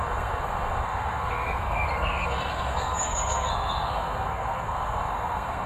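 Steady outdoor background noise with a low rumble, and a few short, faint bird chirps about one and a half to three and a half seconds in and again near the end.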